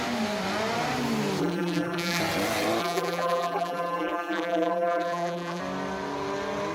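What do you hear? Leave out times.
Air-cooled flat-four engines of Volkswagen Beetle drag racers revving hard as they launch and accelerate down the strip, the pitch climbing, dropping at each gear change and climbing again.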